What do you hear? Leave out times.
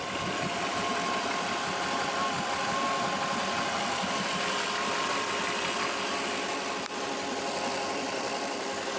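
Inboard engine of a 2008 Malibu Wakesetter 23 LSV wakeboard boat idling steadily, heard up close in the open engine bay.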